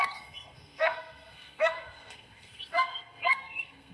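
German Shepherd puppy yapping repeatedly: about six short, high-pitched barks, one every half second to a second.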